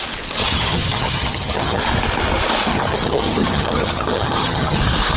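Mountain bike rolling over dry leaves and twigs: tyres crunching, with many small cracks and snaps over a low rumble.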